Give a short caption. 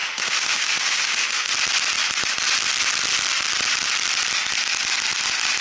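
A long string of firecrackers going off: a rapid, unbroken crackle of small bangs.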